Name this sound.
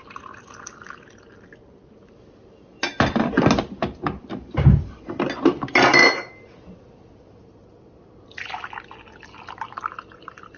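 pouring liquid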